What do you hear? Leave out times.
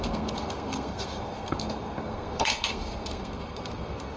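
Small metal clicks and taps of a hex key and screws against the aluminium crankcase and cylinder of an OS FF-240 Pegasus model engine as a cylinder is unbolted.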